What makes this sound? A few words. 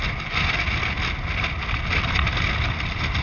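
wind noise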